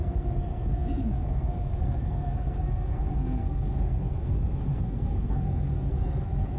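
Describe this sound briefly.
Steady running noise inside a moving Dubai Metro train carriage: a low rumble with a steady humming tone over it and a few faint ticks.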